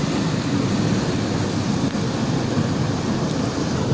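Fast river water rushing and churning over its bed, a steady, even rushing noise.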